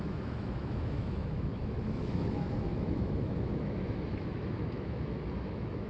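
Steady rushing noise of traffic on the elevated road overhead, mixed with wind on the microphone.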